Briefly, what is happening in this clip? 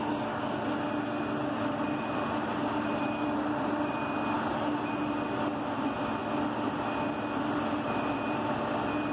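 Crawler drill rig running with a steady mechanical hum made of several constant tones, and a high warning alarm beeping at an even, rapid pace throughout.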